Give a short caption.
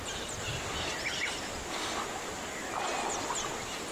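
Rainforest riverbank ambience: many short bird chirps and whistles, with a thin steady high tone underneath.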